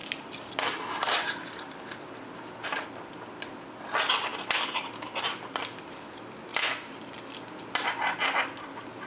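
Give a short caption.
Metal key ring and keys clinking and rattling in the hands as a keychain is worked off a car remote key, in scattered clicks and short rattles over a steady low hum.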